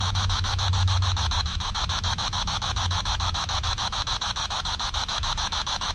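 SB7 spirit box sweeping through radio stations: a steady hiss of static chopped into rapid, even pulses about ten times a second.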